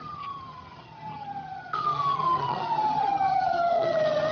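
Ambulance siren wailing in a slow rise and fall of pitch, faint at first and much louder from about two seconds in. The ambulance van's engine runs underneath.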